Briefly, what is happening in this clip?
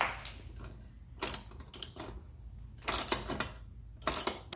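Socket ratchet clicking in short, irregular bursts as a bolt on an aluminium radiator guard is tightened.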